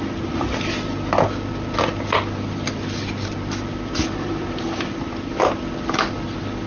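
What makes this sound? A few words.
silicone mould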